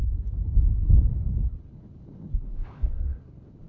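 Wind buffeting the microphone in uneven gusts, a low rumble that eases off about halfway through, with a short soft hiss near the end.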